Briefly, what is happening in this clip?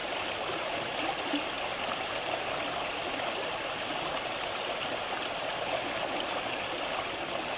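Shallow stream running steadily over gravel and stones, a continuous even rush of water.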